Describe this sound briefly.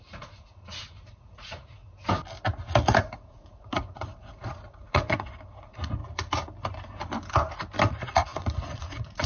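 Tabletop handling sounds.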